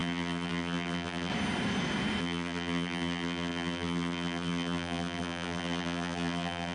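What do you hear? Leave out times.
Ruwac FA2000 explosion-proof silo central vacuum system running: a loud, steady rush of air with thin, steady high whistling tones.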